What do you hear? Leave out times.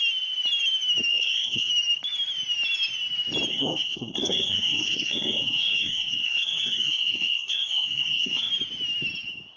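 Festival 240-shot firework barrage firing a long salvo of whistles.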